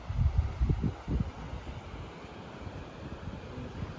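Wind buffeting the microphone in irregular low gusts for about the first second and a half, then settling into a steady even rush of outdoor wind.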